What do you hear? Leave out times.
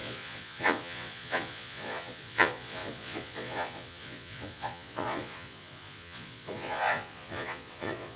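Flat metal spatula stirring and scraping spinach and chana dal curry around an aluminium kadai over a faint sizzle.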